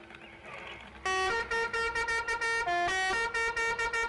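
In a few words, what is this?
horn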